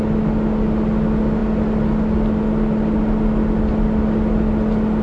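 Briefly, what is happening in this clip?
Off-road vehicle's engine running steadily at a near-constant pitch over a low rumble of driving noise.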